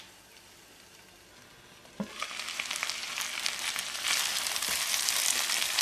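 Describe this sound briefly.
Chicken drumsticks sizzling as they fry in oil and butter in a nonstick pan, with tongs and a silicone spatula turning them.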